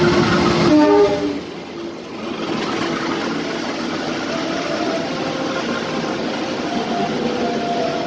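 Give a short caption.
Diesel-hauled passenger train pulling in alongside the platform.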